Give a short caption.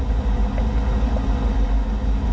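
Tow boat's engine running steadily at speed, with the rush of water churning in its wake.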